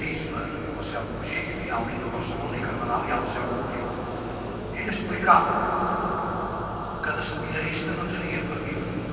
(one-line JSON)
{"title": "Santa María del Mar", "date": "2011-01-26 11:53:00", "description": "Inside the Catherdral. A man explaining the meaning and history with a microphone. Tourists all over the space.", "latitude": "41.38", "longitude": "2.18", "timezone": "Europe/Madrid"}